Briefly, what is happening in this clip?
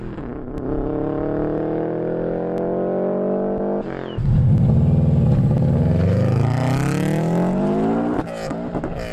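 Cars driven hard away one after another, starting with a silver Subaru Forester. The engines rev up through the gears, the pitch climbing and dropping back at each shift.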